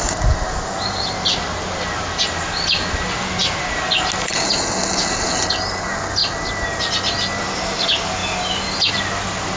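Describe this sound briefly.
Small birds chirping on and off, short high calls scattered throughout over a faint steady background.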